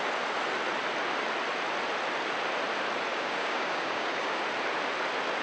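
Steady, even hiss of wind and sea.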